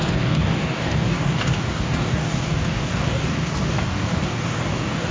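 Small wood-and-kindling fire burning in a metal fire pit: a steady low rumble with a few faint crackles and pops scattered through it.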